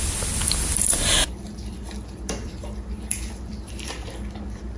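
Soft scattered clicks and rustling as copper wires and a plastic wire nut are handled and twisted together by gloved hands.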